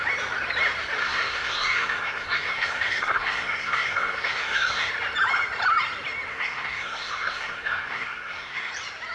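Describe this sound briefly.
A flock of birds calling at once.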